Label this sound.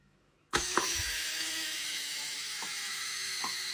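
motor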